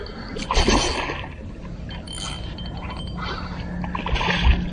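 Water splashing and sloshing as a hooked redfish is played on a spinning rod from a kayak, with a short louder splash about a second in and a faint low hum in the last second and a half.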